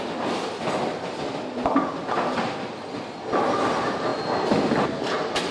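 Bowling ball rolling down a wooden lane with a steady rumble, with pins clattering and sharp clacks from the lanes.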